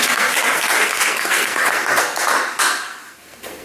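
A small audience applauding, the clapping dying away about three seconds in.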